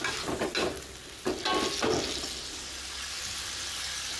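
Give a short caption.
A spatula scrapes and clinks against a stainless-steel wok as stir-fried spinach is stirred and scooped, over a steady oil sizzle.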